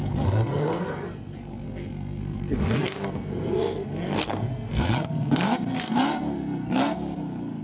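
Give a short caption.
Car engine being revved in short blips: the pitch sweeps up and drops back several times.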